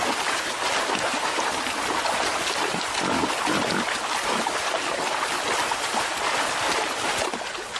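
A herd of wild boar splashing as they wade across a shallow river, many small irregular splashes over the steady rush of the water.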